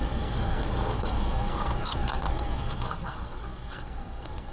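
A paper page of a picture book being turned, a brief rustle about two seconds in, over quiet room tone.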